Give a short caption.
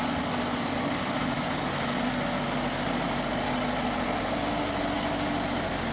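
Combilift multidirectional sideloader forklift's engine running steadily as the truck drives with a scrapped car raised on its forks.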